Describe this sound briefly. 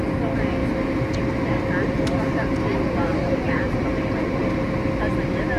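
Steady cabin noise of an Airbus A321 airliner descending to land: the even rush of its engines and the air, with a constant hum running through it.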